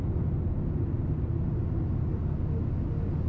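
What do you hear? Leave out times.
Inside the cabin of a diesel train running at speed.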